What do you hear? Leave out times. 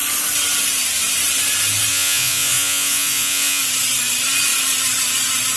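Electric angle grinder with a wire wheel brush running continuously, scrubbing rust and worn paint off the metal base of an old saw.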